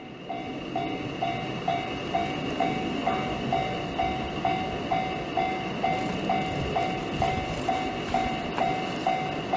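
Japanese railway level-crossing warning bell ringing evenly, about two strikes a second, signalling an approaching train, with the train's faint rumble underneath.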